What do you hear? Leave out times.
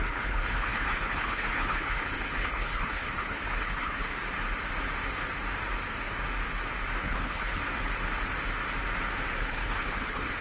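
Wind rushing over a helmet-mounted microphone, with a Honda CBF500's parallel-twin engine and tyres running steadily at road speed underneath.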